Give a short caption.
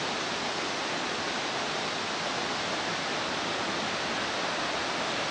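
Waterfall and rocky mountain stream.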